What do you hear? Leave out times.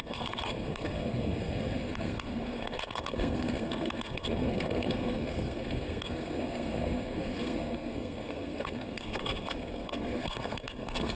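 Mountain bike rolling fast down a dirt trail: knobby tyres crunching over dirt and gravel, with constant rattling and clicking of the bike over bumps and wind on the microphone.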